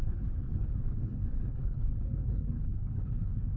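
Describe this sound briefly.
A car driving, heard as a steady low rumble of engine and tyres on the road.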